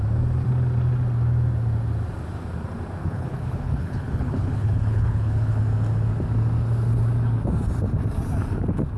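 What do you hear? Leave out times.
Motor vehicle engines running: a steady low hum.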